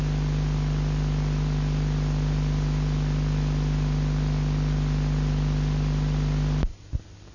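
Steady electrical mains hum with hiss on the audio track of a videotape, left running past the end of the recording. About six and a half seconds in, a sharp click cuts the hum off, a smaller click follows, and only faint tape hiss remains as the picture turns to snow.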